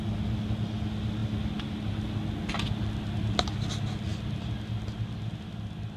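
A steady low hum with a few light clicks, about one and a half, two and a half and three and a half seconds in.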